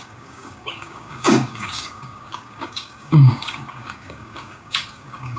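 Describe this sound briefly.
A person chewing a mouthful of food close to the microphone.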